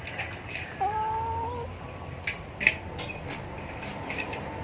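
A cat meows once about a second in, one drawn-out call rising slightly in pitch. Around it, hands rustle through dry mushroom substrate in a metal basin, with a sharp click near the middle.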